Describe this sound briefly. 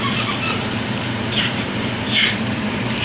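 Dog's squeaky toy squeaking.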